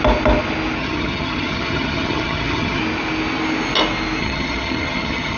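Steady mechanical hum with two sharp knocks in the first half second and one more sharp knock about four seconds in.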